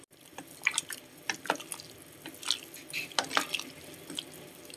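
Chicken broth boiling in a stainless steel pot with sliced sponge gourd: irregular bubbling and plopping.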